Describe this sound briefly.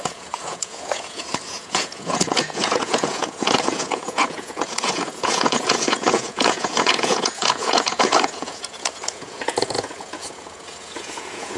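Handling noise of a video camera being carried and mounted on a tripod: a run of irregular clicks, knocks and rubbing.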